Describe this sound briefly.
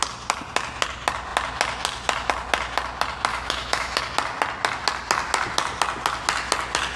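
A single person clapping.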